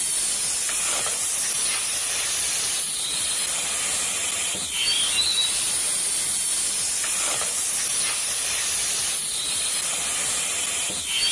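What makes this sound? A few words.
hiss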